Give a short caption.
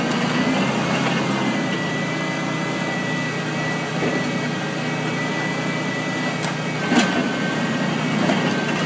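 1986 Jeep CJ7's engine running steadily, driving a PTO-powered auger drill rig as it bores into sandy soil, with a thin high whine over the drone.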